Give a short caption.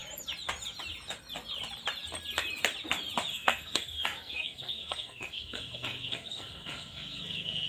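Chickens peeping, a faint dense chatter of short high chirps throughout.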